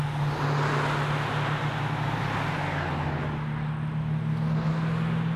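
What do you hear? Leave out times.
Several high-performance cars driving past one after another, engines running and revving, their pitch stepping and gliding as they accelerate and shift.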